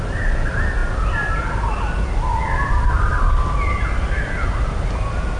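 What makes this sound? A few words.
bird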